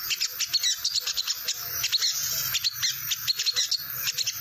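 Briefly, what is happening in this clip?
Olive-backed sunbird (sogon) giving a fast, continuous high twittering chatter, the 'ngriwik' call that sounds like a tangled cassette and is played as a lure to get other sunbirds to answer.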